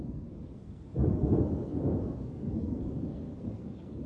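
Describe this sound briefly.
Thunder in a rainstorm.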